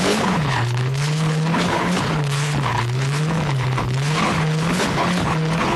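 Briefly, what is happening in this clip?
A drift car's engine, heard from inside the cabin.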